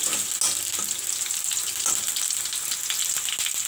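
Sliced onions sizzling steadily in hot oil in a kadhai as they fry toward light brown, with a few sharp clicks of a spatula against the pan, several close together near the end.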